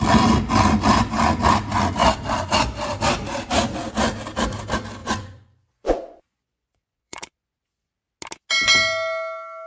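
Restored Soviet hand saw cutting across a wooden board in fast, even strokes, about four a second, stopping about five seconds in. After that come a knock, two light clicks and a ringing metallic ding that dies away over about a second and a half.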